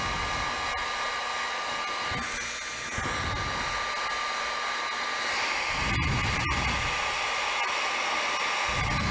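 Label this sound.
heat gun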